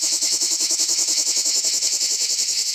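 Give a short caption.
Plebeian cicadas (Lyristes plebejus) singing: a continuous, high-pitched, rapidly pulsing drone that hardly changes in level.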